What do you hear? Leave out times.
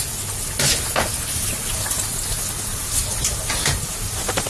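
A metal spatula clicking and tapping against the pot and enamel bowl as blanched red peppers are lifted out of the hot marinade: a few sharp, scattered clicks over a steady low hum.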